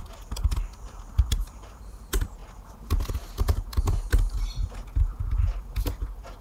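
Typing on a computer keyboard: irregular keystrokes in short runs with brief pauses between.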